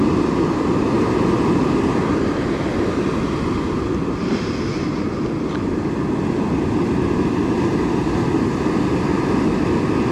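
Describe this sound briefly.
Ocean surf breaking and washing up over the beach sand in a steady rush.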